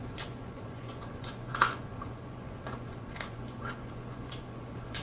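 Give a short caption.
Close-up mouth sounds of a person biting and chewing fried chicken and picking the meat off the bone: scattered short, sharp smacks and clicks.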